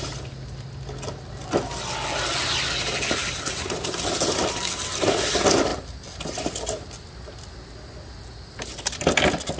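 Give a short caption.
Electric wheelchair gearmotors of a remote-controlled push mower whining in several separate bursts as it drives and turns on asphalt, the pitch rising as it speeds up.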